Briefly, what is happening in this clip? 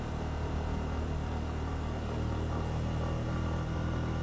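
Keeway Superlight 125's single-cylinder four-stroke engine running steadily, with an even hum that hardly changes in pitch.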